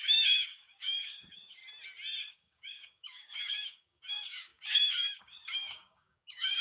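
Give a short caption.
High-pitched squeaky animal calls.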